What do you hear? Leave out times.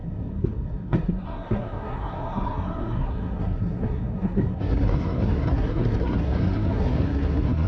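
Indian Railways express train heard from the doorway of its coach.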